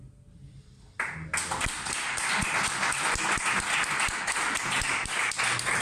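Audience applause: after about a second of hush, clapping breaks out suddenly and keeps going, dense and steady.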